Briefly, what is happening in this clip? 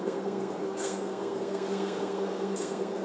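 Engine oil being poured from a jug through a funnel into the engine's oil filler.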